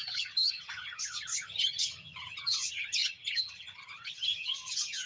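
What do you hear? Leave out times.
A colony of budgerigars chirping and chattering continuously, many birds at once.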